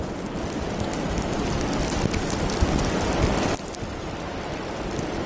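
Blizzard wind blowing across the microphone with a steady hiss of wind-driven snow, and many small ticks of snowflakes striking the camera. The hiss briefly eases about four seconds in.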